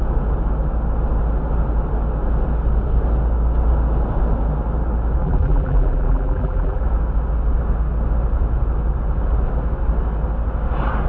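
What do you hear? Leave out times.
Steady road and engine noise of a car driving, heard from inside the cabin.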